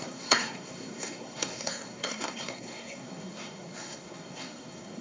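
A run of light clicks and taps from small objects being handled, the loudest right at the start and about half a second in, thinning out and stopping after about three seconds, leaving faint room tone.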